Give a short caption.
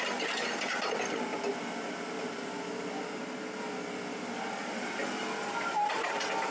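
Hitachi hydraulic excavator working, its engine and hydraulics giving a steady hum with a few held tones. Frequent sharp clanks and knocks come from the machine's steel tracks and bucket working the dirt and rock.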